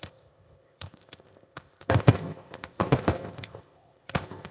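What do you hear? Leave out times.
Fireworks display.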